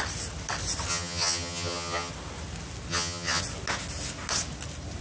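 Chalk tapping and scratching on a blackboard as figures are written, about nine short, sharp strokes at irregular intervals.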